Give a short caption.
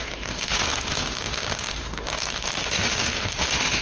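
Hands squishing and kneading slime.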